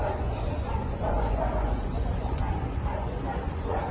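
A dog whining softly in several short high whines as it jumps up and greets a person excitedly.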